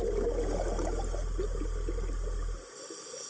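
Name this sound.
water bubbles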